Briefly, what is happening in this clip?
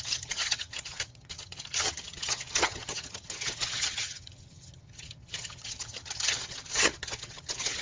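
Foil trading-card pack wrappers crinkling in irregular bursts as packs are torn open and handled, over a steady low hum.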